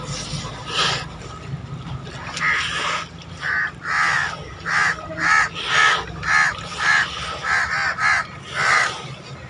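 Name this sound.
bird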